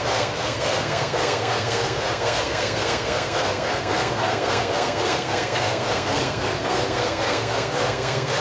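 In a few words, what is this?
scrubbing brush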